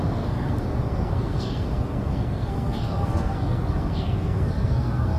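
Birds chirping: short, high, falling chirps every second or so, over a steady low background rumble.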